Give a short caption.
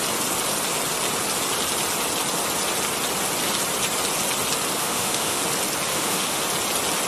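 Steady rain falling: an even hiss with scattered individual drop ticks.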